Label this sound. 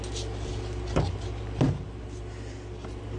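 knock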